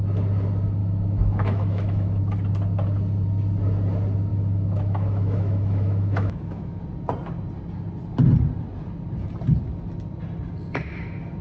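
Knocks and thuds of items and a rubber bar mat being handled and set down on a bar counter, the loudest thud about eight and a half seconds in. For roughly the first half, a steady low hum runs underneath and then cuts off suddenly.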